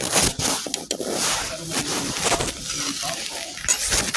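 Rustling and handling noise right at a phone's microphone as a hand and clothing brush against it, with a sharp click about four seconds in and a louder rustle near the end.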